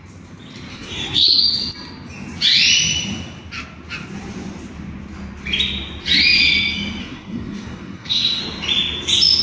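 Canaries singing: four loud phrases of long, clear whistled notes, each phrase stepping upward in pitch.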